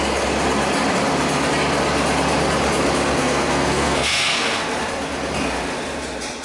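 Massey Harris tractor engine running steadily. About three and a half seconds in there is a brief rush of noise, and the engine note drops and fades away.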